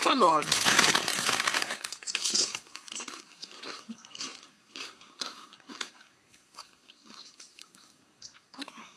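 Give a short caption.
A person crunching and chewing Doritos tortilla chips: runs of small crisp crunches.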